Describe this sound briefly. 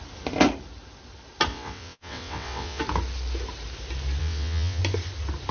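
A spatula stirring and scraping partly cooked chopped vegetables in a large non-stick pot on the stove, with light sizzling.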